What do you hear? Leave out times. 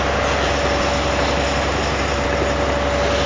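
Concrete pump running steadily, a constant engine drone with a steady whine, as concrete is pumped through the hose into the foam formwork wall.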